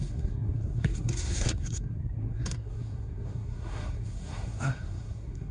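Steady low drone of an idling engine, with a few scrapes and knocks in the first three seconds.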